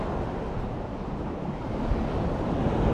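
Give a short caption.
Sea waves washing onto a sandy beach, the surf rising and falling in swells, with wind rumbling on the microphone.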